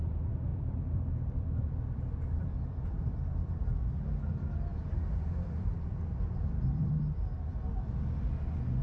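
Steady low hum of vehicle engines and traffic in a parking lot. A higher engine note swells briefly about six and a half seconds in and again near the end.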